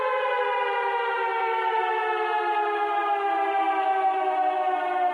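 Outdoor tornado warning siren sounding during a test, heard from inside a house: two tones sounding together that slide steadily down in pitch throughout.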